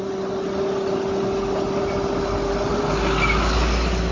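Battery-powered electric motorbike riding along, its motor giving a steady hum over road and wind noise; a deep engine rumble swells in about a third of the way through as a box truck is passed.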